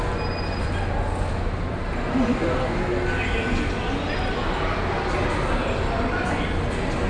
in the MRT Station, Sony PCM D50 + Soundman OKM II
Datong District, Taipei City, Taiwan